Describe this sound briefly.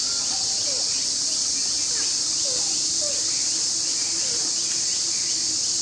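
Steady, high-pitched drone of insects calling, with faint short chirps underneath.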